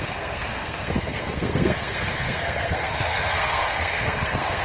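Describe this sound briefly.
Yanmar AW82V combine harvester running at work, a steady low rumble with no distinct strokes or changes.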